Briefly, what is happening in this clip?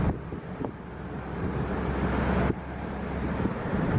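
Road and wind noise of a moving car, heard from inside: a steady rush of tyres and air. It changes abruptly several times as short clips are cut together.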